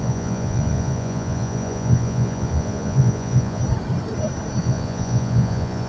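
Steady flight-deck noise of an Airbus A320 on final approach: a constant rush of airflow and jet engines with a low rumble, and a thin, steady high tone above it.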